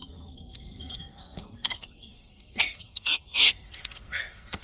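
Scattered light clicks, taps and scrapes of hand tools being worked against cables and metal under a trailer, with a couple of louder sharp knocks about three and a half seconds in.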